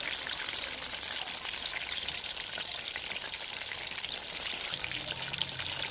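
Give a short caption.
Chicken pakoras deep-frying in hot oil.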